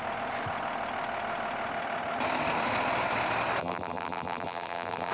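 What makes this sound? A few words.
vehicle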